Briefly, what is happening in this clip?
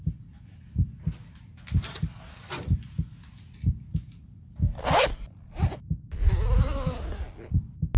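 Royal Enfield Classic 500 single-cylinder engine, bored out with a 535cc kit and fitted with an aftermarket exhaust, idling with an even low thump. A few sharp clicks and knocks sound over it.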